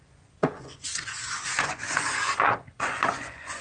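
A page of a hardcover picture book being turned by hand: paper rustling and sliding for about two seconds, starting about half a second in, with a few light taps.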